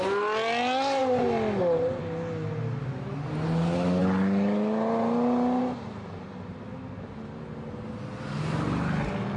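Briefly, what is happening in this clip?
High-performance car engines revving hard and accelerating past, their pitch climbing again and again and dropping back at each gear change, with a few sharp cracks from the exhaust.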